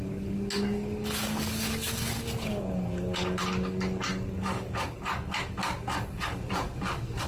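Hands unhooking the tension spring and unscrewing its mount on an Orion XT8 Dobsonian telescope: a click and a rubbing scrape, then a run of light clicks about three a second, over a faint low steady hum.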